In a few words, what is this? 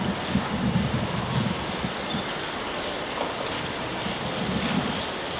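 wind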